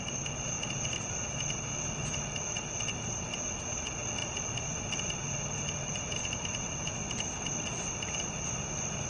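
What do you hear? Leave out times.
Steady high-pitched trilling of insects, several unbroken tones at once, over a faint low hum.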